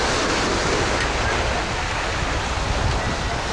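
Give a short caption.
Steady rushing noise of surf and wind on a pebble beach.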